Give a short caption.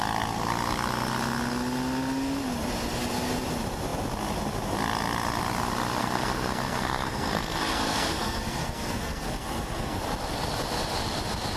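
Onboard sound of a sport quad's engine under way.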